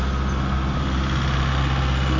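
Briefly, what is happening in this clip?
Tractor engine running steadily at idle, a constant low hum.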